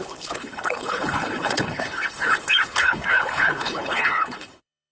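Birds giving a rapid series of short honking calls, about three a second, ending in one longer call, over the sound of water; everything then cuts off suddenly.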